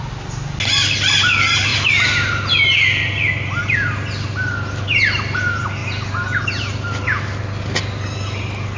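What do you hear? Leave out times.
Bird calling: repeated loud notes that slide down in pitch.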